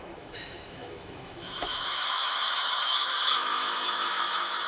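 DeWalt cordless circular saw cutting through a kitchen worktop: after a quiet start, the steady, loud noise of the blade going through the board begins about two seconds in and carries on.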